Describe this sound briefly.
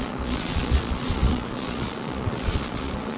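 Godrej 1-ton split inverter air conditioner's indoor unit running, blowing air with a steady hiss and an uneven low rumble.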